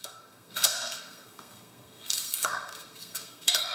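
Kitchen knife cutting butter into small pieces on a wooden cutting board, the blade knocking on the board a few times.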